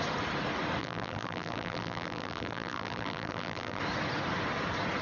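Steady outdoor background noise with a few faint clicks.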